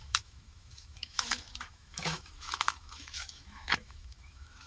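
Dry twigs and leaf litter crackling and snapping at a small open wood fire, a string of irregular sharp crackles as sticks are handled and fed in.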